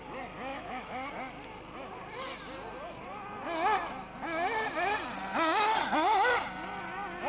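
Several 1/8-scale off-road RC buggies racing, their motors revving hard and constantly rising and falling in pitch through the corners. The motors are loudest as a buggy passes close, about five and a half seconds in.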